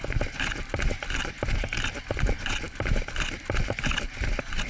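A runner's footsteps on a paved road at a fast race pace, about three strides a second, each footfall jolting the hand-carried camera.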